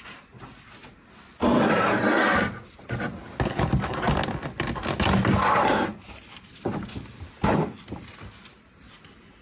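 Hands handling thin plastic blister trays: a scraping rasp of plastic on plastic lasting about a second, then crackling and rubbing with a sharp click a little past halfway, and two short scrapes near the end.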